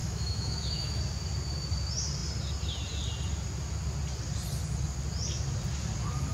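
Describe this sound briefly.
Outdoor ambience: a steady insect drone with scattered short, high bird chirps that drop in pitch, over a low steady rumble.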